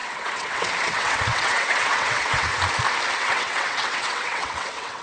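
Audience applauding: many hands clapping together, swelling in at the start and dying away near the end.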